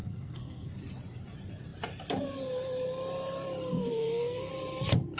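Car's electric window motor whining steadily for about three seconds, then a knock as it stops, over the car's low cabin hum.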